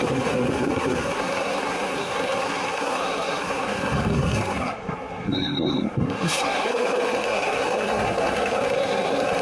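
Powered stair climber's electric lifting motor whining steadily as it steps a loaded drum down over a pallet edge, with heavy thumps as the machine and drum settle onto the wood. The whine changes to a lower, steadier tone about six and a half seconds in.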